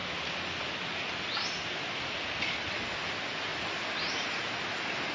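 Steady rush of flowing river water. A bird gives a short rising call twice, about two and a half seconds apart.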